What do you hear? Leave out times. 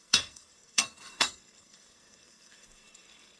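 A wooden spoon stirring chicken in a spiced tomato and yogurt sauce in a pan, knocking against the pan at irregular intervals over a faint sizzle.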